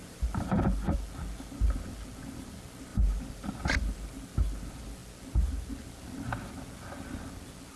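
Suzuki Gixxer motorcycle riding slowly over a rough, broken road: a steady drone of engine and wind with a run of thumps and knocks as the bike goes over bumps, the sharpest a crisp knock about four seconds in.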